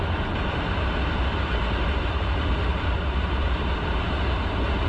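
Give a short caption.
Motorcycle riding at a steady speed: engine, road and wind noise running loud and even, with a deep low rumble underneath.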